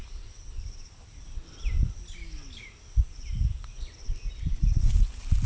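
Rural outdoor ambience: a steady high insect drone and a few short chirps, over irregular low bumps and rustling from the phone being handled close to the microphone.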